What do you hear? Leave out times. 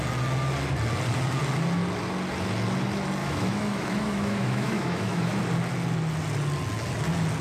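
Demolition derby cars' engines running loud and revving unevenly, their pitch wandering up and down throughout.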